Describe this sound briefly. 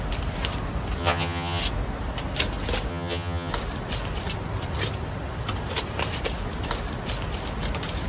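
Metal tongs clicking and scraping against foil-wrapped corn cobs on the grate of a Weber portable gas grill, over a low steady rumble.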